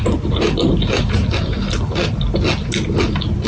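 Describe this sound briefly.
A person chewing crunchy food: a run of small, crisp crunches at an irregular pace.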